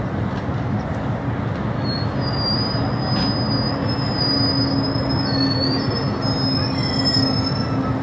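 A steady rumble with a thin, high-pitched squeal held over it from about two seconds in, wavering slightly in pitch, like metal wheels squealing on rails.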